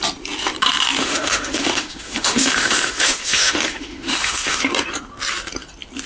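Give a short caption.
Two people biting into and chewing crisp unripe green plums, close to the microphone: irregular sharp crunches and wet chewing.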